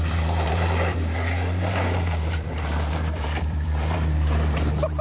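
Honda Civic's four-cylinder engine held at high, steady revs as the car is driven hard up out of a creek crossing, over a rough noisy rush of tyres scrabbling on rocks and water. A quick string of short high chirps comes near the end.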